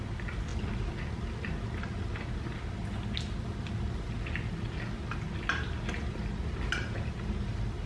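A person eating close to the microphone: chewing and lip-smacking with many small wet mouth clicks, over a steady low hum. Two sharper clicks stand out, about five and a half and six and a half seconds in.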